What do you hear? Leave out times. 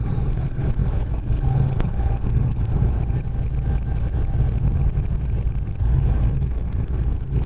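Steady low rumble of a passenger train running at speed, heard from inside the carriage.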